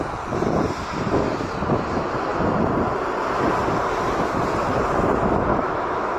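Four-engine Airbus A340-300 jet on short final, its CFM56 engines running with a steady whine, mixed with gusty storm wind buffeting the microphone.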